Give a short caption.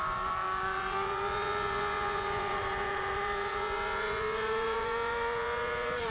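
Yamaha FZR250R's high-revving 250 cc inline-four engine pulling uphill under load, with wind rush.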